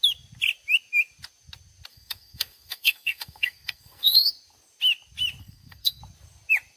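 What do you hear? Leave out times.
Two cucak ijo mini (small green leafbirds) calling back and forth in a rapid, dense run of chirps, clicks and short quick-gliding whistles, as if fighting. This is a lure recording mixed for trapping the birds.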